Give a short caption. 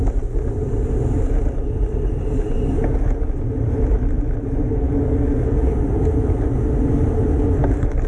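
Steady, loud wind rumble on the microphone of a camera riding on a racing bicycle at speed.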